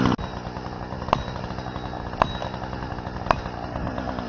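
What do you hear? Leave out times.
Husqvarna two-stroke chainsaw running at the trunk of a dead pine.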